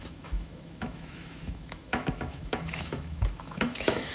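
Stylus tapping and sliding on a tablet's glass screen while drawing: a scatter of light clicks with a few brief scratchy strokes.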